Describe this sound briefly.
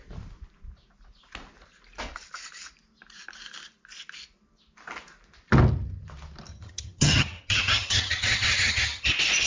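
Small metal parts clicking and knocking as they are handled.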